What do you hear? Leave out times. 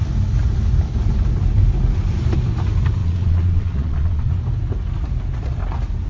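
Car driving along a gravel road, heard from inside the cabin: a steady low rumble of tyres and engine, with a few faint clicks.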